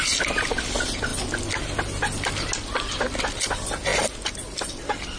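Domestic chickens clucking in the background, with scattered sharp clicks and smacks of people biting and chewing fried chicken legs.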